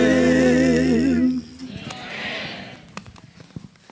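Mixed vocal quartet singing into microphones, holding the final chord of a hymn with vibrato, which stops about one and a half seconds in. Afterwards a few faint sharp clicks of handheld microphones being handled.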